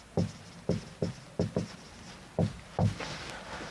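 Marker pen writing on a board: a string of short taps and strokes as the letters go down, the loudest about three seconds in, followed by a faint scratchy rub.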